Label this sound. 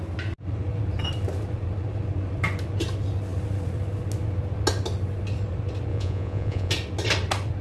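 frying food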